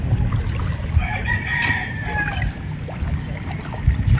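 A rooster crows once, starting about a second in and lasting about a second and a half, over the sound of bare feet stepping through shallow water and mud.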